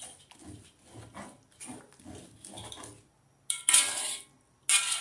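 Thick palm sugar syrup bubbling and plopping in a wok as it is stirred with a wooden spatula: a quick irregular run of low blips. Near the end come two louder scraping bursts.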